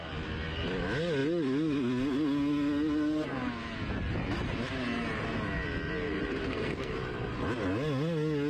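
Yamaha YZ two-stroke motocross bike engine, recorded onboard, ridden hard on the throttle. The revs climb with a wavering pitch, drop about three and a half seconds in, and climb again near the end.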